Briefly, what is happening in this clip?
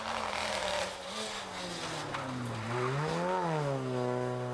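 Rally car engine at high revs on a special stage.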